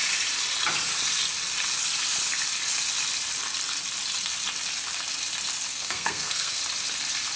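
Whole chicken sizzling steadily as it browns in hot olive oil in a stainless steel sauté pan, with fine crackling and a couple of light clicks from the metal slotted spoon turning it.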